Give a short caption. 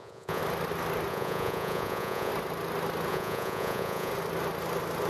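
Hovercraft engine and propeller running steadily under way, heard from on board over wind and water noise.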